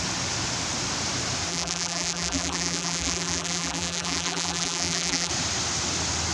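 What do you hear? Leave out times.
Water spilling steadily through the gaps between concrete blocks and over a low concrete weir, a constant rushing splash.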